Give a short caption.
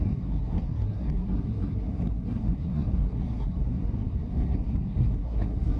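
Airbus A320 cabin noise during the descent: a steady, loud low rush of airflow and engine noise.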